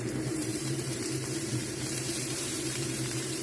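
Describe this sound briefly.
Food sizzling as it fries in oil in a nonstick pan, over a steady low hum.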